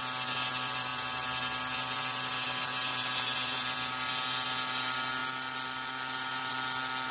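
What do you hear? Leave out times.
Angle grinder running with a diamond cutting disc, sawing through a stone slab: a steady motor tone with a high grinding hiss that holds even throughout.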